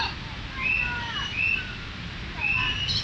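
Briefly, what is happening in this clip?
Several birds calling: repeated short chirps.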